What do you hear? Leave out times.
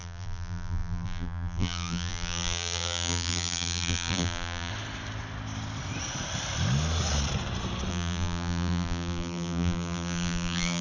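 Brushless electric RC buggy (a converted HPI Savage Flux HP) driving on dirt and concrete, its motor whine rising as it accelerates.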